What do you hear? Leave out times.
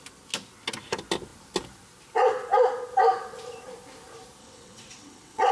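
A dog barking in four short bursts of two to four barks each.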